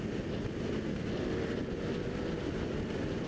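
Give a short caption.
Race car driving at speed on a circuit: its engine running steadily under load, with the pitch drifting only slowly, mixed with heavy wind rush on a hood-mounted microphone.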